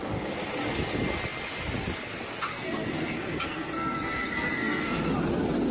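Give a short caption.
Vekoma steel roller coaster train running along its track, a continuous rumble, with people's voices mixed in.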